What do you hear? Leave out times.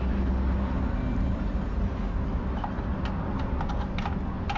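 A steady low rumble throughout.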